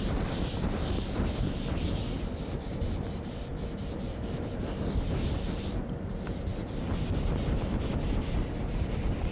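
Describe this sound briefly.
Felt chalkboard duster rubbing across a blackboard, erasing chalk in repeated irregular strokes.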